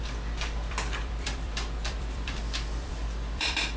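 A run of light, sharp clicks and ticks, about three a second, then two louder clicks in quick succession near the end, over a steady low hum.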